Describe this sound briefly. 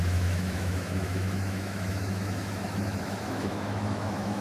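Mountain stream rushing over rocks.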